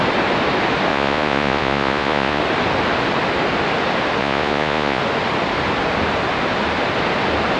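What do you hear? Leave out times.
Ocean surf as a steady, even wash of noise, with no single wave breaking out from it.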